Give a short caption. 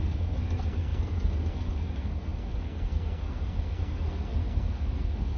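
Straight-piped International DT466E inline-six turbodiesel in a 2007 IC FE bus, running steadily under way with a loud, deep drone, heard from the driver's seat in the cab.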